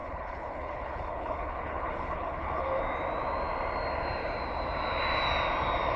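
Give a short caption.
A low-flying airliner passing overhead.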